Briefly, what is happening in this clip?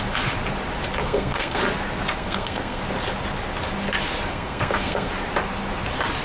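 A sheet of A4 printer paper rustling and crinkling as hands fold it flat and smooth the crease, with short crisp swishes and ticks scattered irregularly throughout.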